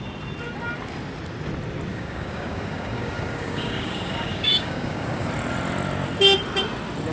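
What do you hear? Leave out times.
Steady street traffic noise with short vehicle-horn toots several times.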